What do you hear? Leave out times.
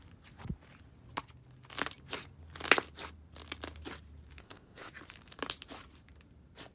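Thick, dense clay slime being stretched, folded and pressed by hand, giving irregular sticky pops and crackles.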